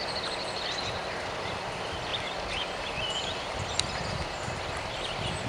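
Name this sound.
birds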